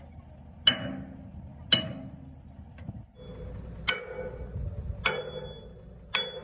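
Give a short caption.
A sledgehammer striking steel at an excavator's boom foot.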